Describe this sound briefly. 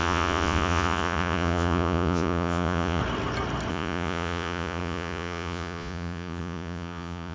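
School bus diesel engine cold-started.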